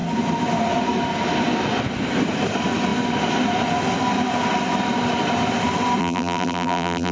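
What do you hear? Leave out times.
Berlin S-Bahn electric train pulling away from the platform and running close past.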